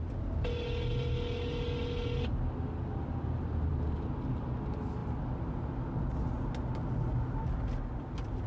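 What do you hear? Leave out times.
Phone ringback tone on speakerphone.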